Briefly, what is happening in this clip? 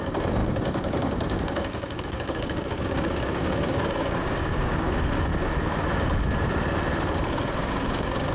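Small four-stroke go-kart engine run flat out on a top-speed run, under heavy wind noise on the microphone.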